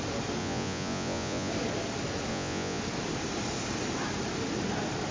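Jet aircraft engine noise on the airport apron, a steady, loud, even rush, most likely from the Merpati Fokker 28 jet airliner close by.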